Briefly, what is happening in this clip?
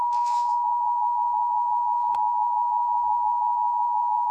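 Emergency Alert System attention signal.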